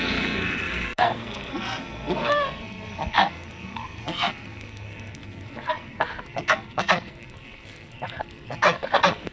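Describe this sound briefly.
A vehicle passes along the road.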